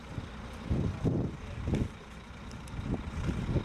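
Parked coach's diesel engine idling, a steady low rumble, with a few brief irregular knocks over it.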